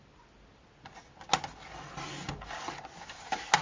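Sliding-blade paper trimmer cutting through glitter cardstock: a scratchy scraping as the blade carriage is pushed along the rail, with a sharp click about one and a half seconds in and another near the end.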